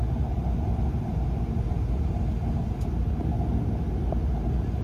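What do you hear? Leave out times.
Steady rumble of engines and airflow heard inside an airliner's cabin on final approach, low over the sea just before landing.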